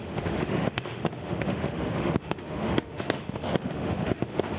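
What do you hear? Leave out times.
Fireworks display: aerial shells bursting one after another in a dense, unbroken run of bangs.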